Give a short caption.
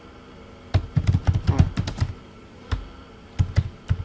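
Typing on a computer keyboard.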